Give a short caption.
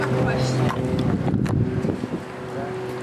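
A steady engine drone, a low hum that holds one even pitch, with faint voices and wind around it.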